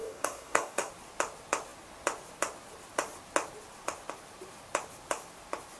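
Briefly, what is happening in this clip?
Chalk tapping on a chalkboard as words are written.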